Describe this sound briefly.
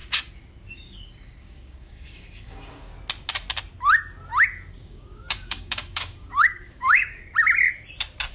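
White-rumped shama giving its 'kretekan' call.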